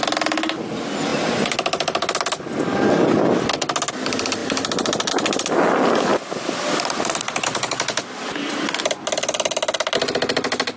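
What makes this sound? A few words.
woodworking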